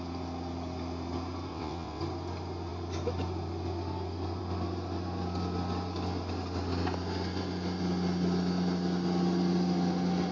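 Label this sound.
tractor engine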